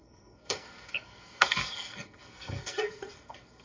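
A serving utensil and dishes clinking and knocking against a metal casserole pan and plates as baked ziti is dished out. There are about half a dozen separate clinks and knocks, the loudest about one and a half seconds in, with a dull thump near the end.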